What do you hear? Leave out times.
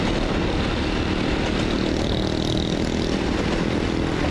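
Steady wind and engine noise of a motorbike riding along a highway among traffic.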